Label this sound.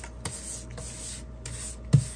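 paintbrush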